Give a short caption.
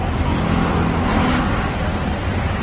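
Street traffic noise.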